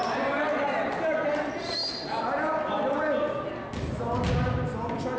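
Players and spectators talking and calling out together in a gymnasium, with a volleyball bouncing on the hardwood floor and a few short high squeaks like sneakers on the court. There are low thuds about four seconds in.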